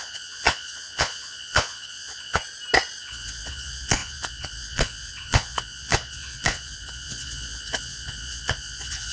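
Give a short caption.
Firewood being chopped into short lengths with a blade.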